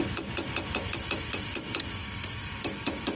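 Ratchet clicking in quick, even strokes, about five a second, as a fitting on a portable line-boring bar in an excavator boom link bore is turned by hand. A long run of clicks stops about two seconds in, and a short run of four follows.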